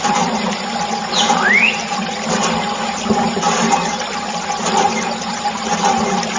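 Steady stream of water from a thin plastic hose splashing onto a muddy toy tractor, over a steady low hum. Two brief whistle-like glides cut through, one rising about a second in and one falling near the end.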